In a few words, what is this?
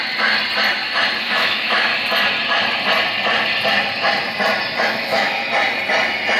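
model train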